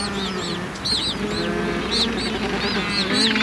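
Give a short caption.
Macaroni penguin colony calling: many overlapping calls, low drawn-out ones mixed with high, short chirping ones, without a break.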